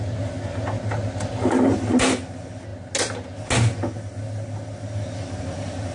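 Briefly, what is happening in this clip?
Cookware being handled at a gas stove.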